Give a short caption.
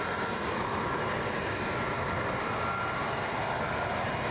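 F-35B's Pratt & Whitney F135 jet engine and shaft-driven lift fan running at high power as the jet hovers, a loud, steady jet noise with a faint high whine over it.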